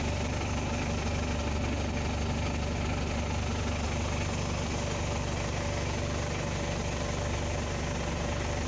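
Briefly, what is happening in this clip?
Safari vehicle's engine idling steadily, a continuous low hum.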